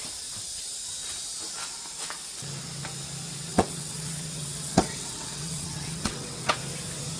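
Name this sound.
concrete block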